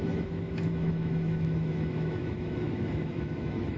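Steady airliner in-flight drone: a constant engine noise with a low hum, the lowest hum tone dropping out a little past halfway.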